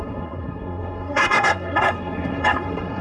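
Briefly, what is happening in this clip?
Daewoo wheeled excavator's diesel engine running steadily as it digs.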